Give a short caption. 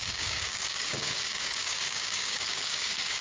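Strips of bacon sizzling and frying in a steel skillet over the wood-burning Firebox folding stove, a dense steady hiss of spitting fat.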